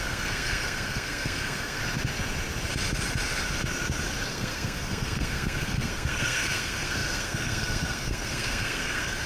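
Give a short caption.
Skis sliding over packed snow make a steady scraping hiss.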